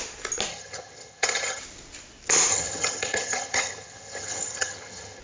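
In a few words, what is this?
stirring spoon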